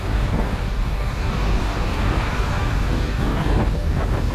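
Strong wind buffeting the microphone over the steady wash of breaking ocean surf.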